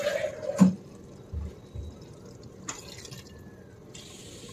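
Water poured from a steel tumbler into an aluminium pressure cooker of chicken, a steady splashing pour near the end, after a couple of light knocks.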